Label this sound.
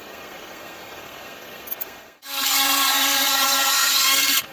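power tool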